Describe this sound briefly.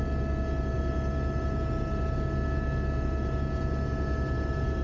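Helicopter in flight heard from inside the cabin: the steady drone of the rotor and turbine engine, with several steady high whining tones over a deep low rumble.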